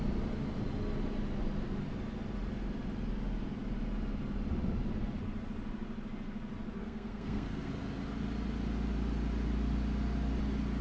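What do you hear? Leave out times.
Diesel engine of an Eicher-chassis sleeper bus running steadily under road and tyre noise, heard from inside the bus.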